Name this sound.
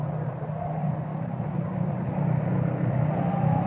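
engine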